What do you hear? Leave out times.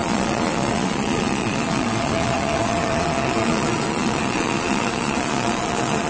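Maruti Agro Jumbo Tokri MA 7 combine thresher running steadily while threshing mustard: a loud, even mechanical din with a faint steady whine.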